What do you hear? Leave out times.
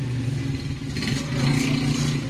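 A steady low motor-like hum runs under faint murmuring voices, with a few light knocks.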